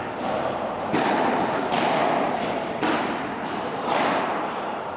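Padel ball struck back and forth in a rally: sharp racket hits about once a second, echoing in a large hall.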